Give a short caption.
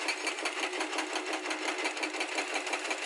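Hydraulic rock breaker on a Hyundai crawler excavator hammering rock in rapid, evenly spaced blows, over a steady hum.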